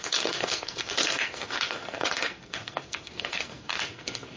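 Crinkling of a shiny metallised anti-static bag being handled and opened by hand: a quick run of crackles, densest in the first half, that thins out and stops about four seconds in.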